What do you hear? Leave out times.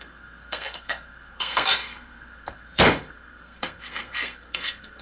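Chef's knife knocking on a plastic cutting board as garlic cloves are crushed and cut.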